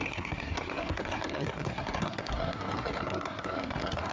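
Aerial fireworks display: a dense, unbroken stream of shell bursts and crackling bangs, with a whistle slowly dropping in pitch that fades out about one and a half seconds in.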